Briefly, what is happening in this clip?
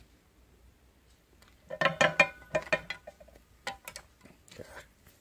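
Clattering from handling small hard objects on a hard work surface.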